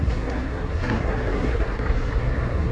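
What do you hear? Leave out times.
2019 Giant Trance E+ 2 electric mountain bike rolling fast down a dirt trail: a steady rush of tyre and wind noise with a low rumble, a faint steady hum underneath, and scattered knocks and rattles from the bike over bumps.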